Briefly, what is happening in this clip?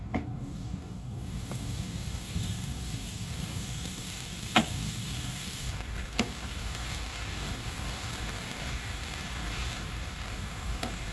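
Venison bacon sizzling steadily in a frying pan.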